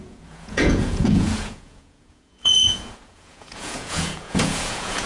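Elevator car sliding doors moving on a Valmet Otis traction lift, with a short, sharp high beep a little over two seconds in that is the loudest sound.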